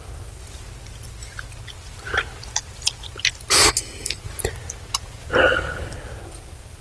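Soft, scattered rustles and clicks of Bible pages being turned as a seated congregation looks up a passage, with one louder sharp knock about three and a half seconds in.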